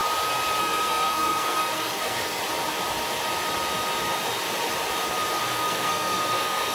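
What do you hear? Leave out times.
Hand-held hot-air dryer running steadily, a rushing blow with a constant whine, drying fresh paint on a small painted craft piece.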